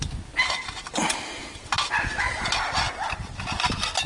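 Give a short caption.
Tin cans of a homemade alcohol stove being handled and fitted together: metal scraping with short squeaks and a few sharp clicks.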